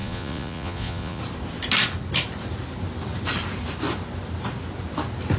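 Soft rustling of paper and waxed linen thread being handled while a journal's binding is hand-sewn, with two louder rustles about one and a half seconds in and a few fainter ones after.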